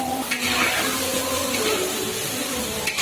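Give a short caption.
Shredded cabbage and carrot sizzling in a wok while a metal spatula stirs and scrapes the pan.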